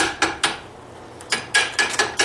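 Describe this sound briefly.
Hand hammer striking a small punch held against a forged railroad-spike lion head in a vise, texturing its edges.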